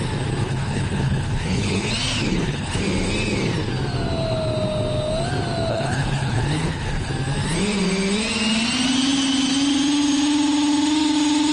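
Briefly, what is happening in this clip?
Small model jet turbine on an RC race truck, heard close from on board, running loud with its pitch wandering up and down with the throttle.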